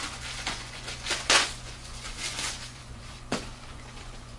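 Plastic parts bags and paper being handled: crinkling and rustling, with scattered small clicks and two sharper snaps, over a low steady hum.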